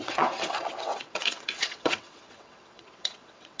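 Small clicks and scrapes of hands working at card and the backing of double-sided tape, with a sharp click about half a second in as the loudest sound. The handling stops after about two seconds, leaving two faint ticks.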